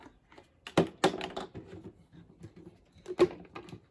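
Handling noises: a few sharp knocks and rattles of plastic bottles and sprayer parts being picked up and set down on a table, loudest about a second in and again near the end.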